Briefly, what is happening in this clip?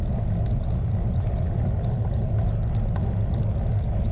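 Steady low rumble of wind and road vibration on a bicycle-mounted camera riding along a wet road, with scattered light ticks throughout.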